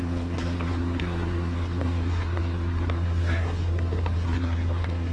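Raindrops ticking irregularly on the camera and rain gear, over a steady low drone.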